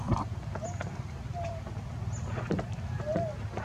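A steady low motor hum, with scattered light clicks and a few short high chirps over it.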